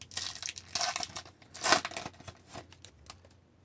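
Foil wrapper of a hockey card pack being torn open and crinkled by hand: a run of crackling tears over the first three seconds, loudest about two seconds in, then quiet.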